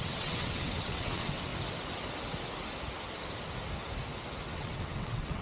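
Wind rushing over the camera microphone of a paraglider in flight: a steady hiss with a low, uneven buffeting rumble.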